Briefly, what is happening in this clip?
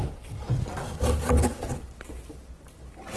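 Cardboard packaging being handled and lifted.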